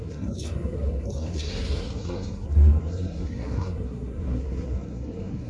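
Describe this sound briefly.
Pages of a Bible being leafed through.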